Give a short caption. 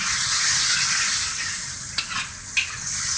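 Chicken and vegetable stir-fry sizzling in a hot wok, with a spatula and ladle scraping and clacking against the wok as the food is tossed.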